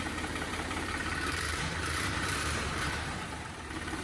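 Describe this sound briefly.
Ghazi tractor's diesel engine idling steadily.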